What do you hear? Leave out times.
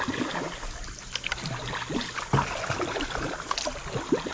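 Paddle strokes dipping and splashing in creek water at an uneven pace, with an occasional sharp knock.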